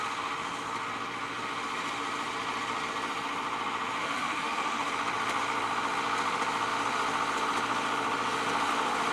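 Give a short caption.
Belarus MTZ-952 tractor's four-cylinder turbodiesel engine running steadily under load while pulling a potato planter, growing slowly louder as it approaches.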